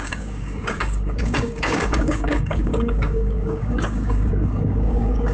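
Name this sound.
excavator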